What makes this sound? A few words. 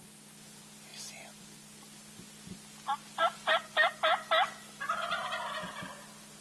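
wild turkey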